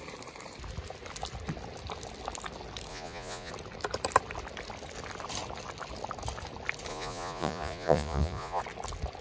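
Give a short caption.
Thick hōtō stew bubbling in a large iron pot over a wood fire.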